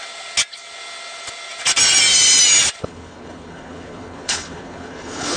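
Electric drill drilling out a stubborn screw in an old wooden body frame: one loud burst of about a second near the middle, with a sharp click shortly before it.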